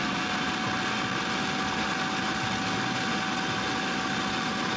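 Food processor motor running steadily while it churns a wet tomato, onion and hot pepper paste. It makes a loud whirring noise with a steady whine that climbs slightly at the start as the speed is turned up.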